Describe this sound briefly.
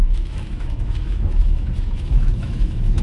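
Cabin noise of an MG ZS EV electric car driving on a wet road in rain: a steady low rumble of tyres and road.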